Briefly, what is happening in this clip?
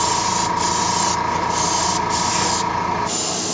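Airbrush spraying paint onto a small plastic model part.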